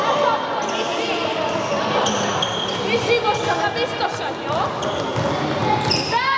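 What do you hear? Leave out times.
Handball bouncing on a wooden gym floor during play, amid shouting voices of players and onlookers, with the echo of a large sports hall.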